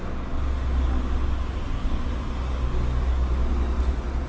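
Steady whir of a small motor, with a low hum beneath and an even hiss above it.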